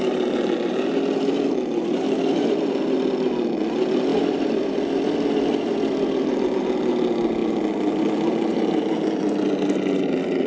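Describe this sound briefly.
Engine sound from a Reely sound module on an Axial SCX10 II Jeep Wrangler 1:10 RC crawler, played through its speaker as the crawler drives over grass and up a gravel mound. It runs steadily, with small rises and falls in pitch.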